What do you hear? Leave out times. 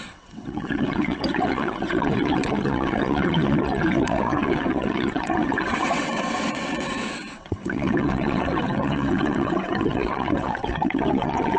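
Scuba diver breathing through a regulator underwater: a short hiss of each inhalation.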